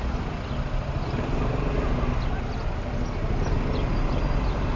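Honda Forza 250 scooter's single-cylinder engine running at crawling pace in congested traffic: a steady low rumble with the surrounding traffic.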